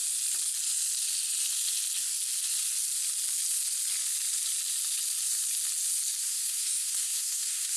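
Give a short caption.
Bacon and sausages sizzling steadily in a frying pan.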